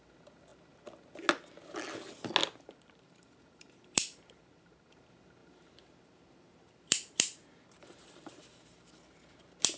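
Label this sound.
leather holster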